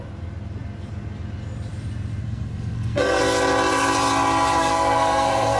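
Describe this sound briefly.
BNSF ES44DC diesel locomotive's five-chime Nathan K5HL air horn sounding a long blast, a short one and a longer final blast, over the low rumble of the locomotive growing louder as it approaches.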